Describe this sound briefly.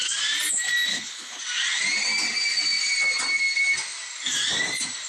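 Corded electric drill whining as it drives screws through fibre-cement board into metal studs, its pitch dipping and recovering several times as each screw takes the load.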